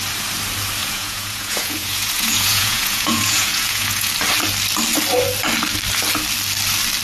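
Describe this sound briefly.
A spoon stirring cooked rice into vegetables frying in a metal kadai: a steady sizzle.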